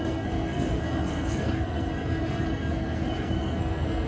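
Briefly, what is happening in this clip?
BOXN open wagons of a freight train rolling past at close range.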